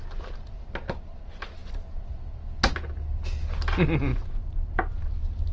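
Small gear being unpacked from a nylon bag and set down on a wooden tabletop: scattered clicks and knocks, the sharpest about three seconds in.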